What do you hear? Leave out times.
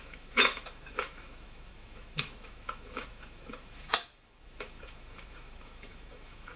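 Knife and fork clinking against a dinner plate as food is cut, in irregular light clicks.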